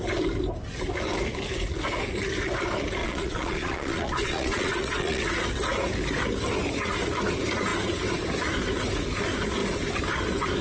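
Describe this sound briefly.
Milk squirting from a cow's teats into a steel bucket during hand milking, a quick run of hissing, splashing strokes as the streams hit the milk already in the pail.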